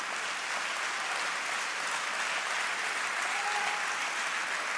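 Audience applauding, the clapping swelling a little in the middle and easing off near the end.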